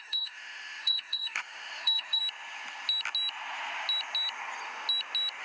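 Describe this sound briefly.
DJI Mavic Pro's critical low-battery alarm.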